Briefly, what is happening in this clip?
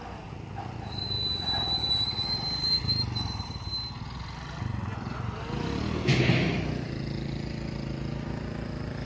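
Roadside traffic.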